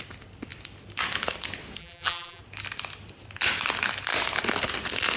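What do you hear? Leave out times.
Scattered clicks, taps and plastic rustles of slime-making supplies being handled: a plastic glue bottle, a glitter jar and its lid.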